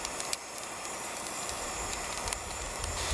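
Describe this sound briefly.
Jetboil canister stove's gas burner hissing steadily under a pot of water that is starting to steam. A few light crinkles of plastic packaging being handled.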